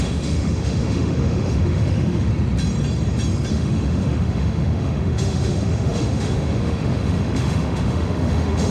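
Freight train cars rolling past close by: a loud, steady rumble of steel wheels on rail, with brief high-pitched wheel squeals coming and going several times.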